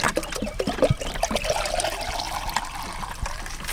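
A chicken drinking from a plastic bucket of water: small irregular dips, taps and trickling splashes as its beak goes into the water.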